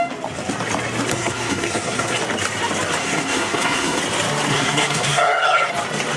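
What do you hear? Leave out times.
A horn sounding a single held, buzzy note in toots.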